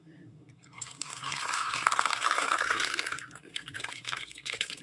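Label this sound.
pouring liquid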